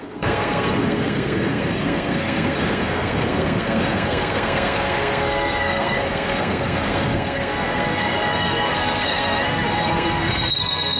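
Freight train of covered hopper cars rolling along the rails with a steady rumble and squealing wheels. The sound starts abruptly about half a second in, and the high squeal grows stronger in the second half, loudest near the end.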